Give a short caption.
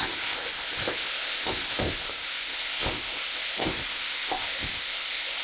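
Diced potatoes, onion and crumbled beef sausage sizzling in a frying pan in the sausage's own fat.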